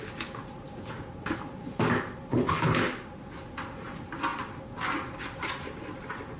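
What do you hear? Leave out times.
Cardboard router box and packaging being handled: irregular rustling, sliding and knocking of the lid, cardboard inserts and bagged accessories, in bursts with short pauses.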